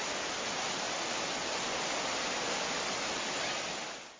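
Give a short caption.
Swollen river in flood, fast brown water rushing in a steady, dense wash of noise.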